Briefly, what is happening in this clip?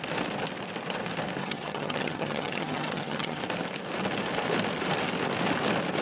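Heavy rain pelting a car's windshield and roof during a thunderstorm, heard from inside the car.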